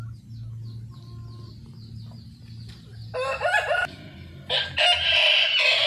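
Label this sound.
rooster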